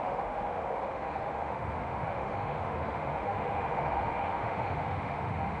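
A distant InterCity 125 (HST) running at speed, its Class 43 diesel power cars giving a steady drone with a held whine over a low rumble.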